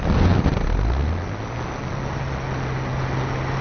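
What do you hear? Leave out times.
Airflow and the electric motor and propeller of a ParkZone P-51D RC plane in flight, picked up by a small camera taped to its canopy, so wind on the microphone dominates.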